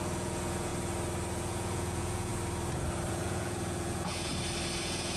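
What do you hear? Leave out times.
Hardinge Cobra 42 CNC turning center running through a cycle: a steady hum from its motors and hydraulics.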